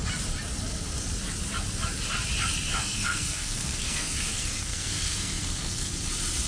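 An animal calling in quick runs of short repeated yelps, about three or four a second, over a steady hiss of outdoor background noise; the calls break off through the middle.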